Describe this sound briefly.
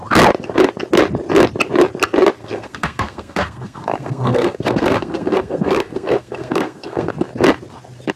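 Dry Turkestan white clay bitten and chewed close to the microphone: a dense run of sharp, dry crunches and crackles with a few brief pauses.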